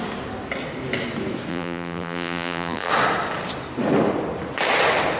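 Badminton rackets striking a shuttlecock twice, about two seconds apart, in a rally; each sharp hit rings on in the echo of a large sports hall.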